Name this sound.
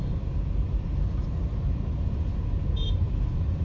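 car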